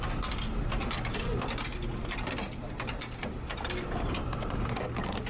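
Plastic food tray being taken out of a vending machine's flap-covered pickup slot: a quick run of clicks, knocks and plastic rattles, over the ship's steady low hum.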